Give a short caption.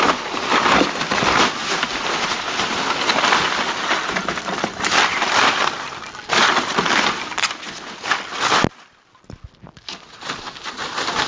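Foam packing peanuts rustling, squeaking and clicking against each other as a ferret burrows through a box full of them.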